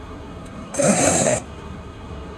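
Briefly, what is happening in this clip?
A man fake-snoring as if asleep: two loud snores.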